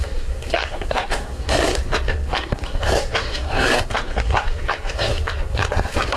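A person slurping and chewing a mouthful of enoki mushrooms in spicy broth: repeated wet sucking slurps with many small mouth clicks.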